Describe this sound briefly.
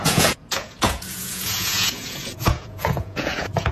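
A quick succession of kitchen prep sounds: irregular knocks and chopping on a wooden board, and stretches of rushing water from draining a pot and a running tap.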